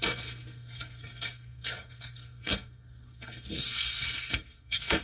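Trading cards being handled and sorted on a table: scattered light taps and clicks as cards are shuffled and set down, with a soft sliding rustle near the middle.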